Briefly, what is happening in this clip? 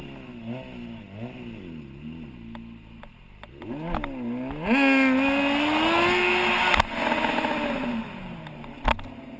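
Stunt motorcycle engine, heard from a camera mounted on the bike, revved up and down continually as the rider works the throttle through tricks.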